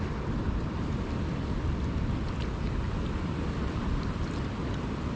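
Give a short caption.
Steady wind buffeting the microphone, over choppy water lapping against the rocky shore.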